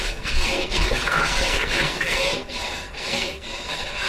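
A metal spatula scrapes sticky khowa (thick cooked-down milk paste) off against the rim of a stainless-steel tumbler, making a run of irregular rasping scrapes.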